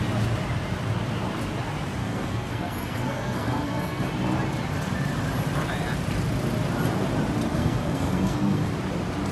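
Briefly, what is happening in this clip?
Street traffic: a steady low rumble of engines, with a few short high-pitched beeps.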